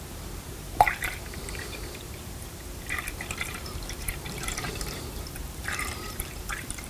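Water trickling faintly from a plastic measuring jug into a plastic beaker as it is topped up slowly to a mark, with a light tap about half a second in.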